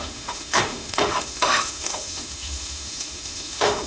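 Chopped onion sizzling in hot oil in a steel paella pan, with a long-handled metal spoon scraping and knocking against the pan several times as it is stirred.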